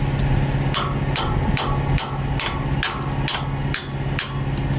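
Steel hammer blows on a tractor's rusty steel hitch pin and drawbar eye, about two sharp metallic strikes a second. A steady engine hum runs underneath.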